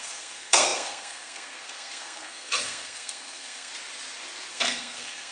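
Fried rice being stirred and tossed in a kadai: a utensil scrapes through the rice against the pan four times, a second or two apart, over a faint steady sizzle.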